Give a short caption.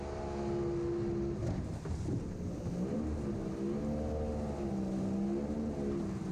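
Outboard jet boat engine running under way, its revs rising and falling again and again with the throttle as the boat works up a shallow river.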